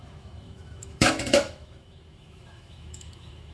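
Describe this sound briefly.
Metal cookware clattering as it is handled.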